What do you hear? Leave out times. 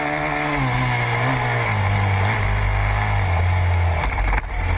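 Yamaha YZ250F's 250cc four-stroke single-cylinder engine on the move, heard from a camera mounted on the bike, its revs climbing and dropping several times before settling lower and steadier.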